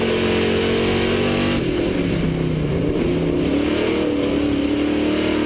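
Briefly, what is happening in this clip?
A pack of Xtreme Stock race cars running laps of an oval.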